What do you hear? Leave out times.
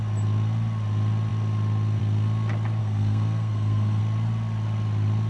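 Yanmar ViO mini excavator's diesel engine running at a steady speed while the boom and grab swing.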